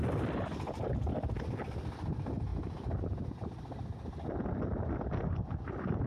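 Engine of a self-propelled conveyor-type corn sheller running steadily as the machine drives along a road, with wind buffeting the microphone. The hiss of the wind thins out about four and a half seconds in.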